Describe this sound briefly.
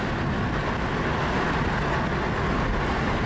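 Steady road noise of a moving car, heard from inside: engine and tyres running at a constant speed, with no breaks.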